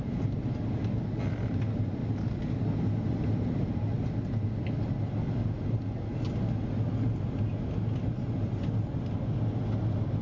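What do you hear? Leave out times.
Steady cabin noise inside an Airbus A330-300 in flight: engine and airflow drone with a strong low hum.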